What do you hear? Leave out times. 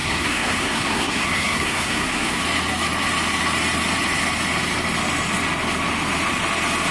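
Deutz D4006 tractor's air-cooled three-cylinder diesel running steadily under load, driving a rear-mounted Agrieuro flail mulcher whose rotor spins as it mulches through undergrowth.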